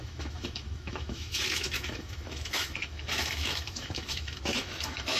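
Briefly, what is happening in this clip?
A handful of short, irregular scraping swishes of a long-handled tool working slushy snow and grit on the ground, over a steady low hum.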